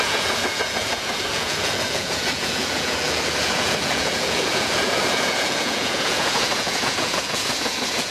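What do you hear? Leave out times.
Freight train locomotives approaching, their sound building.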